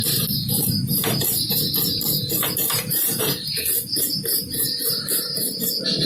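Brush scrubbing the solder joints on a TV circuit board, faint scratchy strokes repeating a few times a second, cleaning around a freshly soldered voltage-regulator IC.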